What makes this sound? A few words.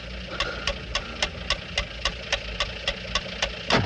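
car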